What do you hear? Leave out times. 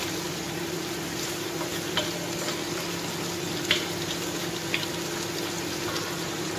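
Chicken simmering in sauce in a wok, a steady sizzle and bubbling, while a wooden spatula stirs it and clicks against the pan a few times. A steady low hum runs underneath.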